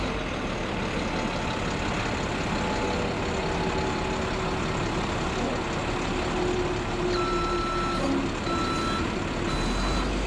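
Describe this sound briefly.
International DT466 turbo diesel in a DuraStar 4400 bucket truck running, its pitch rising and falling.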